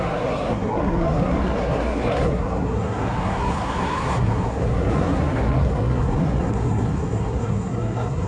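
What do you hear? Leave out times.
A 2016 Yamaha R1's crossplane inline-four motorcycle engine idles steadily.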